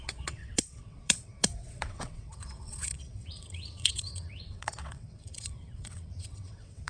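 Sharp taps and small clicks of an eggshell being cracked with a kitchen knife and picked apart by fingers. The two loudest taps come a little over half a second in and just under one and a half seconds in. Birds chirp faintly in the background around the middle.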